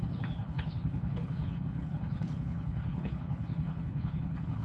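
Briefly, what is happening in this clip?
Small birds chirping throughout over a steady low rumble.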